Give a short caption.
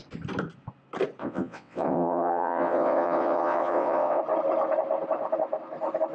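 A few knocks and clicks.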